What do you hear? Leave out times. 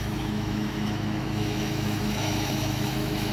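Grillo FX27 zero-turn ride-on mower with a front deck, running steadily while cutting grass. Its steady engine hum grows gradually louder as it drives closer.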